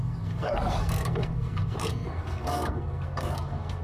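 Socket ratchet clicking in short, uneven strokes as a tight half-inch bolt on a radiator's top bracket is worked loose, over a steady low hum.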